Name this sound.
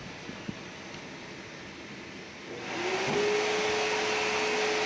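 vacuum cleaner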